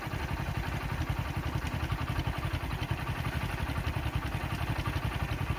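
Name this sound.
vehicle engine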